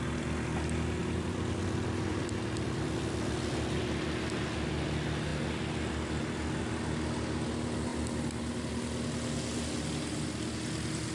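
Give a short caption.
Tow plane's piston engine and propeller running steadily at takeoff power, pulling the glider down the grass strip and into the climb.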